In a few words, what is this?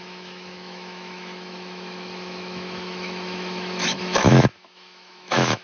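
cordless driver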